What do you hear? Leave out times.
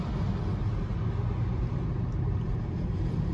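Steady low rumble of a car driving at road speed: engine and tyre noise, even and unchanging throughout.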